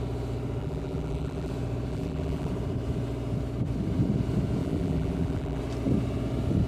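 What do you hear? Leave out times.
Truck engine running steadily, making a lot of noise.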